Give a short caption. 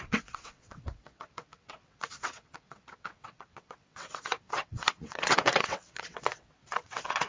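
Sheets of paper rustling and sliding as a folded, hand-made paper booklet and its cards are opened and handled.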